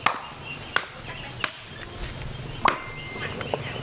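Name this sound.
hatchet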